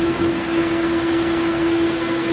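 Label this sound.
tram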